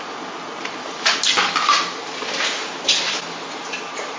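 A handful of short, light clinks and knocks of kitchen utensils and dishes, beginning about a second in and spread over a couple of seconds.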